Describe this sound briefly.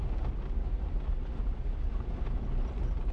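Jeep driving on a dirt and gravel trail, picked up by a camera on the hood: a steady low rumble of engine, tyres and wind buffeting the microphone, with a few faint ticks.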